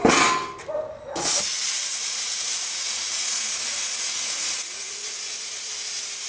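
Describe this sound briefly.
Scraping and knocking as a metal band is worked around a steel water-heater tank to mark a cut line.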